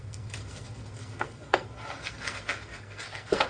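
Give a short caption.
Small clear plastic parts bag being handled and opened.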